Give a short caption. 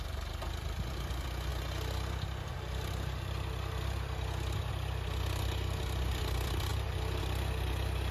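John Deere farm tractor's diesel engine running steadily while pulling a cultivator through tilled soil.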